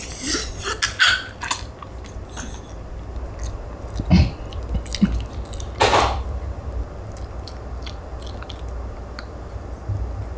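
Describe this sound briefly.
Pump-action salad spinner whirring and rattling as its basket spins.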